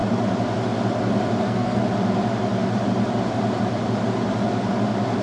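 Cooling fans on the heat sinks of a Haier thermoelectric (Peltier) wine fridge, running at full speed with a steady hum that holds several even tones.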